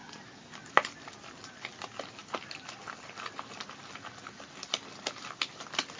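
Homemade glue slime being worked at the table, giving a run of faint sticky clicks and pops, one sharper pop about a second in and a quicker cluster near the end.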